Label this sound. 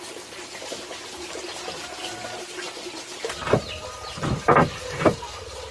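hand plane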